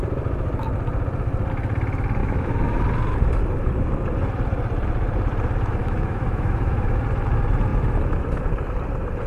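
Motorcycle engine running steadily at low speed while the bike is ridden, under a constant rush of noise.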